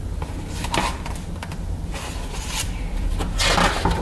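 Page of a picture book being turned: a few soft paper rustles, the clearest near the end, over a faint steady low hum.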